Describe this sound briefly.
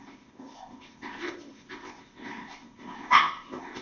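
Japanese Spitz puppies playing tug-of-war over a toy.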